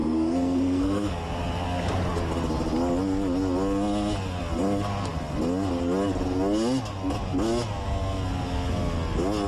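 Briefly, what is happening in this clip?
2015 Beta 250RR two-stroke dirt bike engine being ridden hard, its pitch rising and falling constantly as the throttle is worked.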